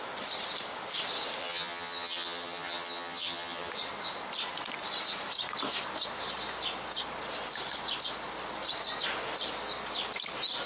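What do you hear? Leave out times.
Birds chirping with short, repeated high calls.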